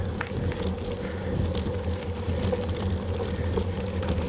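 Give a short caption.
Mountain bike riding fast over a dirt trail, picked up by an action camera on the bike: a steady rumble of tyres and wind on the microphone, with scattered clicks and rattles from the bike over the rough ground.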